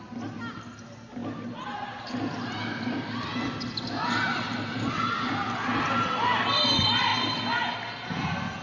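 Futsal play on an indoor court in a large, echoing hall: many short squeaks from shoes on the court floor, ball knocks, and players' voices. A brief high-pitched tone comes about three quarters of the way through.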